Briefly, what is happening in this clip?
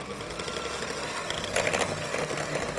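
Electric hand mixer running, its beaters whipping a thick cream cheese and pistachio paste mixture in a glass bowl; the whirring grows louder as it goes.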